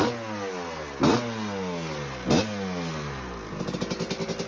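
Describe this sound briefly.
1986 Maico GM Star 250 single-cylinder two-stroke engine revved in repeated sharp throttle blips, each dying back down toward idle.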